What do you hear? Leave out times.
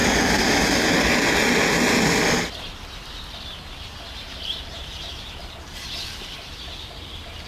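Propane-butane torch flame running steadily while it heats a die-cast zinc part for brazing with a zinc-aluminium rod.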